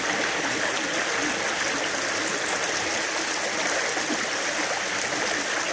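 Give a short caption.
Shallow creek running steadily over stones, a continuous rushing of water.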